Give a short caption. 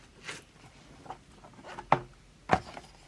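A paper picture book being handled as its page is turned and it is lifted open.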